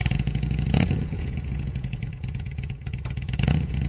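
Motorcycle engine running at idle, with two brief throttle blips: about a second in and near the end.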